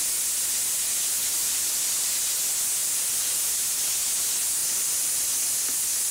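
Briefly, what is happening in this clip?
Chicken thigh and potatoes sizzling in a hot wok while being stir-fried: a loud, steady, high hiss.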